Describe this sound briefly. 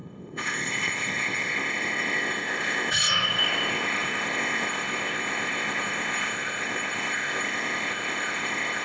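Angle grinder with a cutting disc cutting into a square steel tube, a steady grinding noise with a high whine.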